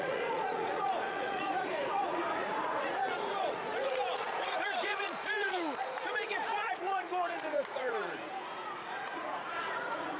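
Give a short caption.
Crowd in a large arena: many voices shouting and talking over one another.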